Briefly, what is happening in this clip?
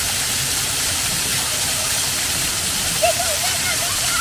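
Many water jets of a ground-level plaza fountain splashing steadily onto wet paving, with wind buffeting the microphone in a low rumble. Children's voices come through faintly now and then.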